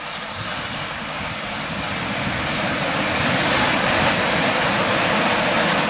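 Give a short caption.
Steam locomotive hauling a train of coaches past at close range.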